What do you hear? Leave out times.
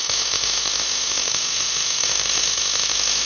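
Small Tesla coil powered by an oil-burner ignition transformer, discharging continuously with a steady, hissing buzz of short sparks.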